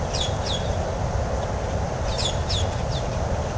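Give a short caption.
A bird chirping: short, high calls, each falling in pitch, coming in twos and fours, over a steady background hiss and rumble.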